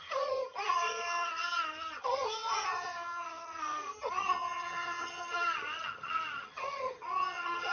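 Young children crying in long, wavering, high-pitched wails that go on almost without pause.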